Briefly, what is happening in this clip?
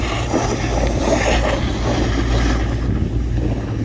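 Steady wind noise buffeting the microphone: a low rumble with a hiss over it.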